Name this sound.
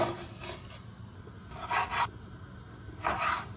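food preparation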